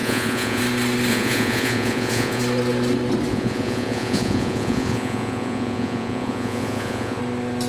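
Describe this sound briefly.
Factory machinery on a car assembly line.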